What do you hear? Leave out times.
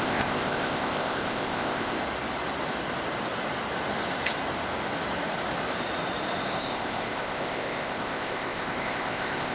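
The Bhagirathi, a fast mountain river, rushing steadily.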